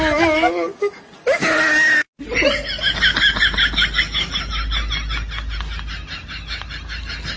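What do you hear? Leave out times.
People laughing.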